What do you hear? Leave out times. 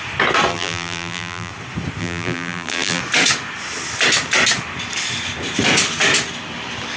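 Hammering on wood: sharp knocks in quick clusters of several strikes, with short pauses between the clusters, as boards are nailed up.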